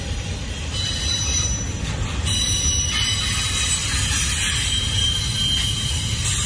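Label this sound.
freight train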